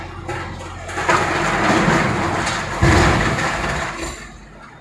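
JCB backhoe loader's engine running under a steady low hum, then masonry crashing down as the digger arm pulls a building wall over. The rubble falls from about a second in, with the heaviest crash about three seconds in, and the rumble dies away near the end.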